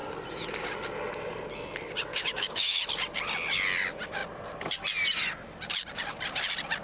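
A flock of gulls calling overhead: many short, overlapping cries, with a longer falling call about three and a half seconds in.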